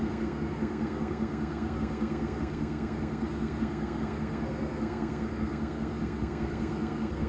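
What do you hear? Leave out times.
Diesel-electric locomotive engine (Pakistan Railways ZCU-30) running steadily at low power: a constant, even drone with no horn.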